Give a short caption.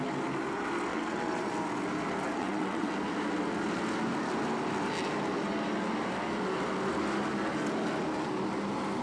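A pack of modified stock cars racing, their engines running together in a steady, continuous drone.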